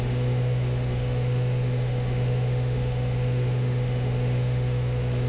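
Steady drone of the Beechcraft Baron B55's twin piston engines and propellers in flight, heard inside the cockpit: an even low hum that holds constant in pitch and level.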